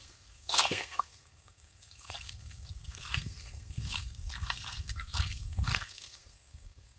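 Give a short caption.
Shallow muddy water sloshing and splashing in irregular bursts as a bucket is worked in it and hands dig in the mud.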